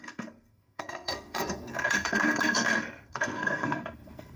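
Toe jack and its steel handle clinking and clattering against metal and the concrete floor at a machine foot. A few scattered clicks come first, then a longer metallic rattle with ringing tones about one and a half seconds in, and a shorter clatter near the end.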